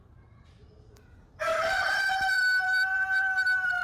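A rooster crowing loudly: one long call that starts suddenly about one and a half seconds in and holds a steady pitch to the end.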